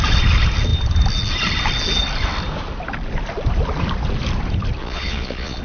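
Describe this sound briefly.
Wind buffeting the camera microphone with a heavy low rumble, while choppy sea water splashes and rushes along a kayak's hull.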